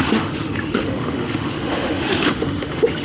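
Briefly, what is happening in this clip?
Water splashing and sloshing, broken by many small irregular clicks and gurgles.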